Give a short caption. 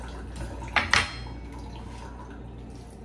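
Kitchen handling sounds as raw chicken is tipped from a dish into a nonstick frying pan: a few knocks and clatters of the dish and utensils against the pan.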